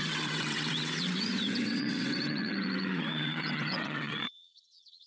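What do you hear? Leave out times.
Tractor engine running steadily.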